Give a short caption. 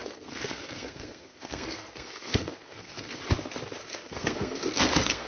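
Clear plastic packaging crinkling and rustling in irregular spells as hands handle and unwrap it from a cap.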